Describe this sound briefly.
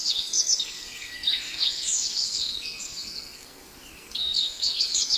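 Forest chorus of dense, high-pitched chirping calls, many of them short downward-sliding chirps. The calls come in waves with short lulls between them.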